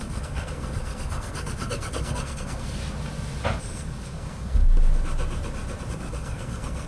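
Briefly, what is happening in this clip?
Faber-Castell Polychromos coloured pencil (Warm Grey I) shading on paper with light pressure, short back-and-forth strokes making a steady scratchy rubbing.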